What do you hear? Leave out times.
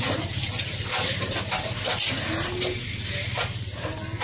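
Someone eating noodles from a plate with a spoon: scattered small clicks of the spoon and the wet sounds of slurping and chewing.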